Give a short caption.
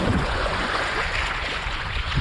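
Small lake waves lapping and splashing against a rocky bank, with wind rumbling on the microphone.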